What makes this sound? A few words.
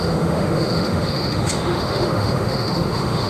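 cricket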